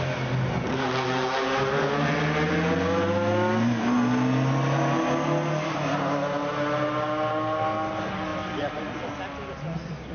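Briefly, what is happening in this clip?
Toyota Corolla Levin TE27 rally car's four-cylinder engine revving hard on a rally stage, its pitch climbing through each gear and dropping at every shift, over several passes.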